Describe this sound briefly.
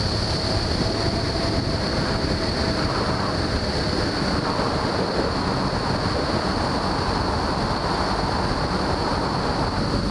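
Steady drone of a Husky A-1C light aircraft's engine and propeller in flight, blended with a loud, even rush of wind noise.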